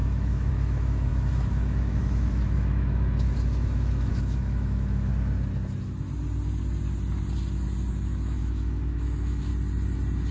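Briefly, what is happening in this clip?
Fendt 314 Vario tractor's four-cylinder diesel running steadily under load while driving a front-mounted power harrow through the soil.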